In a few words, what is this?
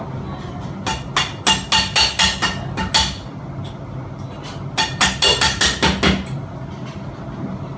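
hammer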